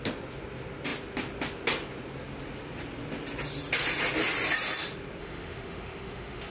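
Bakery working sounds: a steady machine hum under a few sharp knocks and clatters, then a loud hiss lasting about a second and a half, near the middle.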